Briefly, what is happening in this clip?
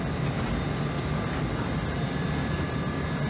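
Doosan VC400 vertical machining center running, its spindle turning and coolant spraying inside the enclosure: a steady hum with a few high steady tones over a spray hiss.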